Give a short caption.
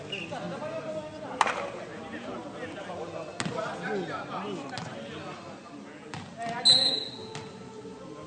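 Volleyball rally on a hard outdoor court: a few sharp slaps of the ball being hit, with players' and onlookers' voices calling out.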